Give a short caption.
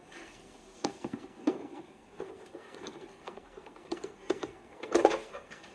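Plastic parts and plastic wrap being handled: scattered light clicks, taps and rustles.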